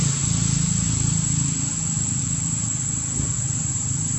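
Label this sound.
insect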